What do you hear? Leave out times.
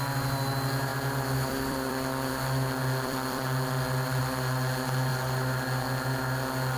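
Quadcopter's electric motors and propellers droning at a steady pitch, heard from the camera on board.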